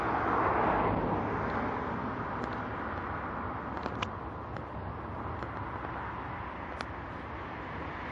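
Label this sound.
road traffic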